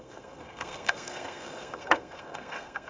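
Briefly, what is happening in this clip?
Plastic zip ties being threaded and handled around a wiring harness: a few faint, sharp clicks.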